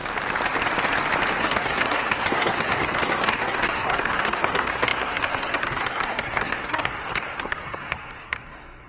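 Audience applauding: a dense patter of many hands clapping that starts all at once, holds steady and fades away over the last couple of seconds.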